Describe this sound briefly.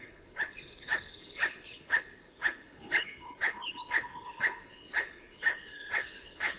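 Emerald toucanet calling.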